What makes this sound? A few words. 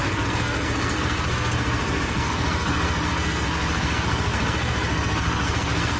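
motorcycle engine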